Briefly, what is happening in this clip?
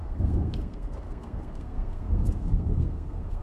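Wood logs burning in an open fireplace.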